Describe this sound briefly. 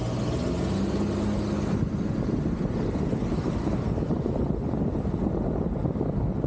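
Car pulling away from a standstill.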